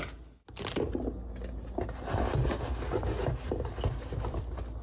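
Small knocks and scrapes of food containers being handled on a kitchen counter and packed into a soft lunch bag. The sound cuts out briefly about half a second in.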